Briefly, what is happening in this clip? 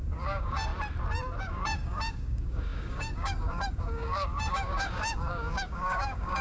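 A flock of Canada geese honking, many calls overlapping and continuing throughout, over a steady low rumble.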